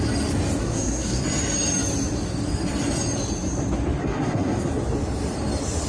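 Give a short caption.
BNSF double-stack intermodal freight train passing close by: container-laden well cars rolling over the rails with a steady, loud rolling noise. Brief high-pitched wheel squeals come and go.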